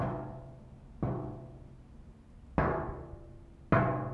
Sound effects > Objects / House appliances
knocking on a glass door with knuckle and finger
Knocking on the glass panels of a shower box. Recorded with Zoom H2.
door, glass, knock, panel, surface